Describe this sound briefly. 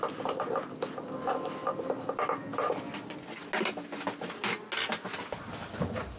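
Scattered taps, clicks and rubbing from hand work on small wooden lamp pieces.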